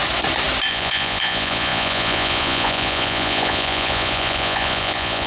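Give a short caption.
Floured pork strips sizzling steadily in a hot stainless steel frying pan as soy-garlic-ginger sauce goes in, with a wooden spoon scraping and stirring.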